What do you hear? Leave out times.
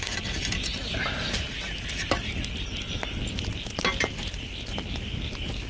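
Log campfire burning, a faint steady crackle and hiss broken by a few sharp pops.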